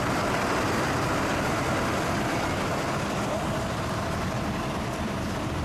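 Heavy diesel engines running steadily: a loud, even rumble with a hiss over it.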